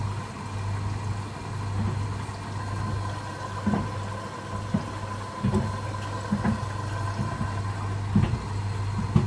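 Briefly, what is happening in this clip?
Beko front-loading washing machine rinsing: the drum motor hums on and off as the drum turns, and wet laundry and water slosh and thud inside.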